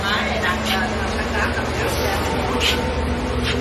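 A running engine drones steadily at a constant speed, with a few light clicks and faint voices over it.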